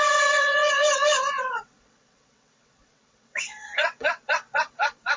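A singer's long, high 'Aaah!' cry held for about two seconds with a wobble in the pitch, dropping off at the end; after a short pause comes a burst of laughter, about four quick 'ha's a second.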